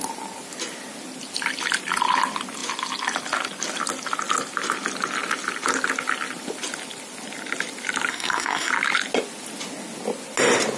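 Hot brewed coffee poured from a glass coffee-maker carafe into a ceramic mug, splashing and trickling in two spells. Near the end comes one sharp knock, the carafe set down on the glass tabletop.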